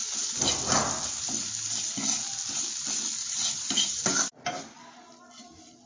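Cumin seeds sizzling in hot oil in a frying pan while a fork stirs them, its tines scraping across the pan again and again. The sizzling cuts off suddenly about four and a half seconds in.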